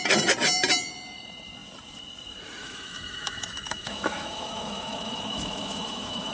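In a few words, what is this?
scraping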